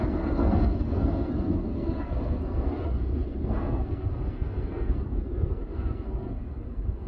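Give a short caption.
Boeing C-17 Globemaster III's four Pratt & Whitney F117 turbofans at takeoff power as it lifts off and climbs past.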